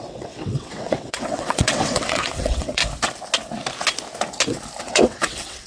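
Crisp crunching of raw bamboo shoots, a string of sharp clicks about twice a second that grows stronger about one and a half seconds in.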